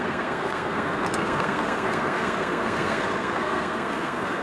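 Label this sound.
car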